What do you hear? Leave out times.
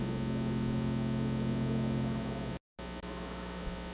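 Steady electrical mains hum on the audio feed, with a few low tones held unchanged.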